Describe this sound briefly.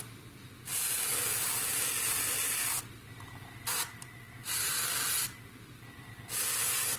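Airbrush spraying metallic paint in repeated bursts of hiss.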